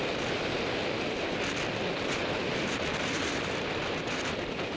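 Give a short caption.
Wind rushing over a helmet camera's microphone as a road bike rides in a fast pack.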